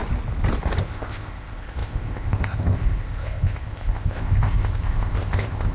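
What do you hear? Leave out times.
Wind buffeting the microphone of a mountain biker's camera on a fast descent, a steady low rumble broken by scattered knocks and rattles of the bike over rough trail.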